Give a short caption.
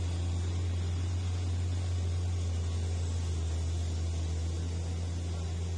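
Steady low drone of heavy diesel engines labouring up a steep hairpin climb: a loaded cargo truck and a Mitsubishi L300 pickup, with passing motorcycle and car traffic mixed in.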